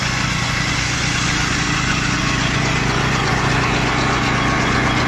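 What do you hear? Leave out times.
Small petrol engine of an airless road-marking machine running steadily as it drives the paint pump, with the spray guns hissing.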